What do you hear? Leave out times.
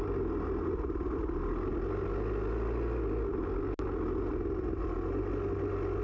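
Off-road dirt bike engine running continuously, its pitch rising and falling as the throttle is worked.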